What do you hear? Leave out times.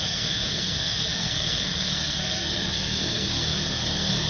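Steady chorus of insects, a constant high buzz with no break, over a low outdoor rumble.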